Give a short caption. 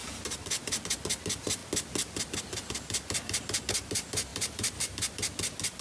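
Charcoal and a small brush rubbing on drawing paper.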